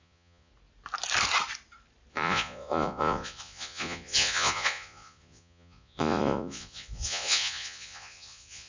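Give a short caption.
Hands squeezing and pressing a large mass of slime mixed with clay, giving sticky squishing sounds in irregular bursts with short pauses between.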